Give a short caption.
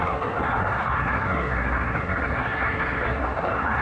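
LNER A4 Pacific steam locomotive Union of South Africa working a passenger train, its exhaust and running noise fading in and growing louder as it approaches.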